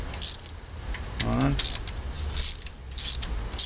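Ratchet wrench clicking in about five short bursts as it runs the new stretch-type head bolts down on a Ford 1.9-litre cylinder head.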